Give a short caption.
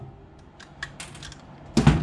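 Workshop handling noise: a sheet-metal fan shroud and hand tools knocking and clicking on a metal workbench. There are a few separate knocks.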